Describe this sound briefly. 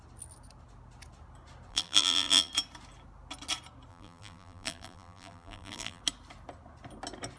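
Metal strut and small fastener hardware clinking and rattling as the strut is fitted over the bottom wall anchor and a flanging washer and nut are put on by hand.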